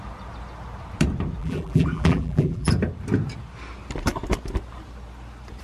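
Hand tool working a metal bracket loose on an RV's underside: an irregular run of sharp metallic clicks and clanks from about a second in until about five seconds in.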